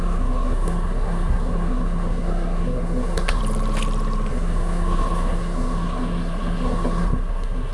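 Boat motor running steadily at trolling speed, a constant hum with a higher whine above it, with water trickling against the hull.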